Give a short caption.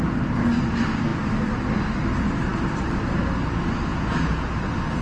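Tokyo Metro Marunouchi Line subway train running, heard from inside the car: a steady rumble of wheels on rail.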